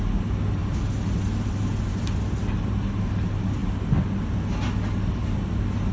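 Steady low hum of a laboratory microbiological safety cabinet's extraction fan running, with a light tap about three and a half seconds in.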